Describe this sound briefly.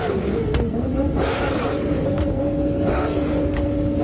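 Stationary motorcycle engines being revved hard in quick throttle blips, the pitch shooting up and dropping again over and over, with several bikes overlapping.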